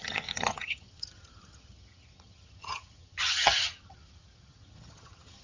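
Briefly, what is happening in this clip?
Spatula stirring and scraping dry flour mix in a glass dish, in separate bouts of rustling and scraping with a few short sharp scrapes and a knock against the dish. Squeaks of the spatula rubbing on the glass can be heard.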